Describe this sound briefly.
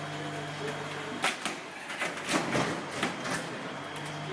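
Wooden desk being crushed by a machine.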